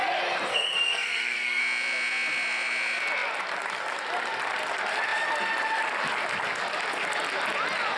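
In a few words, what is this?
buzzer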